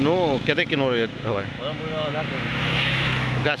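Motorcycle passing on the road: a steady engine hum whose noise swells about three seconds in and drops off just before the end, with a man's voice over the first second.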